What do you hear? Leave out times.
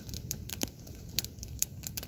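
Small campfire crackling faintly, with irregular sharp pops and snaps.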